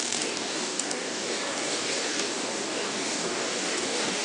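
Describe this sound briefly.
Surf washing up the beach in a steady rush, growing slightly louder.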